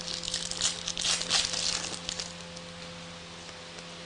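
Foil wrapper of a trading-card pack being torn open and crinkled by hand for about the first two and a half seconds, then dying away.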